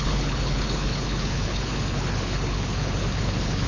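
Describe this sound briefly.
White 1210 corn sheller running: a steady machine hum under a loud rush of shelled cobs and husks blowing out of its discharge spout.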